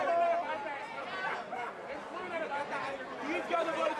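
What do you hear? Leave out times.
Crowd chatter in a gymnasium: many people talking and calling out at once, overlapping voices with no single speaker clear.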